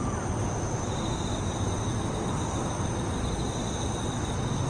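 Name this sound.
cricket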